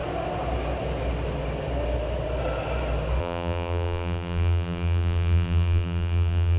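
Wind in a spooky night-forest ambience: a steady low rumble with a long gust that swells in just after the start, then slowly drops in pitch and fades away over about six seconds.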